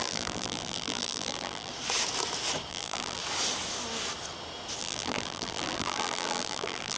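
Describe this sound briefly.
Hands scooping and packing a wet, sand-like mixture onto a model volcano cone: irregular crunching and scraping.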